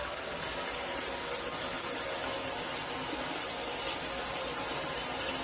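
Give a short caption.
Kitchen tap running a steady stream into a stainless steel sink, the water draining freely rather than pooling because the clog has cleared.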